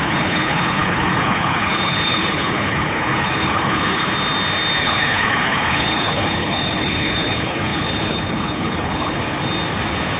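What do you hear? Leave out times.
Airbus A330 airliner's jet engines running with a steady high-pitched whine over a dense rush.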